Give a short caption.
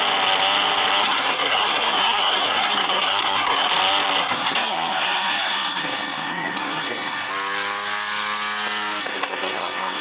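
Small motorcycle engine revved hard to make the exhaust spit flames.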